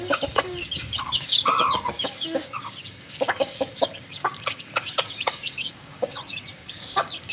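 Hen clucking low and briefly to her chicks as they feed, typical of a mother hen's food call, over many high, falling peeps from the chicks. Sharp clicks come in among them.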